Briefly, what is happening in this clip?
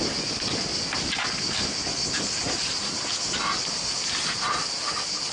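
Steady high-pitched drone of cicadas, with scattered sharp clicks and knocks from the rudder blade being handled under the hull.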